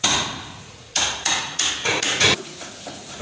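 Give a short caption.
Hammer strikes on wood at a door being fitted with a lock.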